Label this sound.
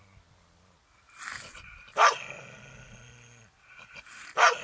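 dog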